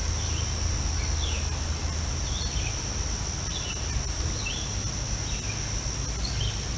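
Steady high-pitched drone of insects, with short falling bird chirps about once a second, over a low hum. A brief bump right at the start.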